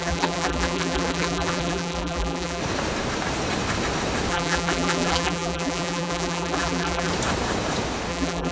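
Pencil scratching on paper in quick, repeated short strokes, as in hatching. There is a single sharp tap just after the start.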